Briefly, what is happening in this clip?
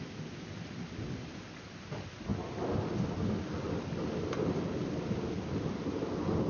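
Rolling thunder from a thunderstorm, rumbling continuously.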